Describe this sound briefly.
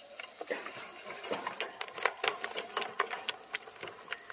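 Pigeons moving about a wire cage.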